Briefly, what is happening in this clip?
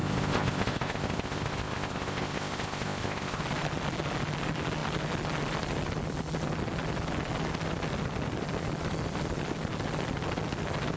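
HMF U580 quadcopter's Gartt 3508 brushless motors and propellers running with a steady low hum, picked up by the camera on board, under heavy wind noise on the microphone.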